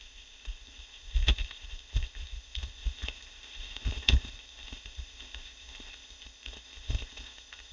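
Mountain bike riding fast down a dirt forest trail: steady wind rumble on the microphone, with sharp knocks and rattles as the bike hits bumps. The loudest knock comes about four seconds in, and the noise eases off near the end.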